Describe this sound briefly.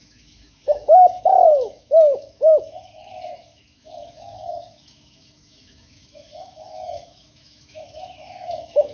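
Young male spotted dove singing its loud territorial coo.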